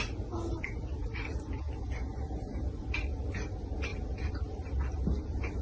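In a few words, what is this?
clicks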